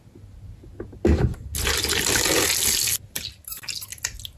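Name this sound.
scrubbing sponge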